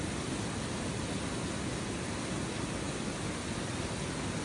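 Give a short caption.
Hot air balloon's propane burner firing in one long blast.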